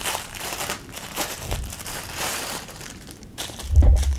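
Clear plastic packaging bag crinkling and rustling in irregular bursts as it is opened and handled, with a low thud about four seconds in.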